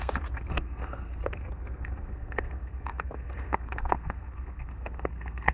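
Baboons picking through gravel and food on the ground: scattered small clicks and crunches of pebbles and bits of food, over a steady low rumble.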